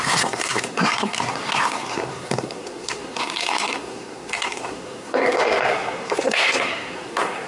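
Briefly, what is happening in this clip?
Clear plastic packaging crinkling and rustling in irregular bursts, with light knocks and clicks of handling, as force gauges are unwrapped from it.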